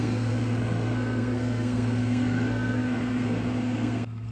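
Vehicle engine running with a steady low hum under a broad hiss. About four seconds in, the hiss drops away suddenly while the hum carries on.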